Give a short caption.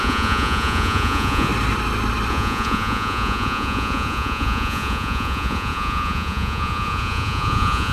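Diesel engines of a crawler bulldozer and tipper dump trucks running.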